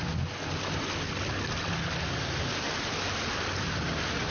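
Engine of a vessel on open water running steadily under the wash of churning water, with wind buffeting the microphone.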